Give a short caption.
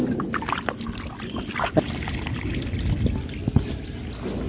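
Muddy water sloshing and trickling in a plastic basin as live fish are put in and thrash, with scattered sharp splashes and knocks against the plastic.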